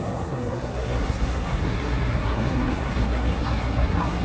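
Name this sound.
machinery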